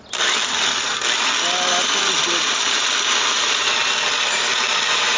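Old electric drill starting up and running steadily under load with a high whine, boring a large 7/16-inch twist bit into the end grain of a wooden beam.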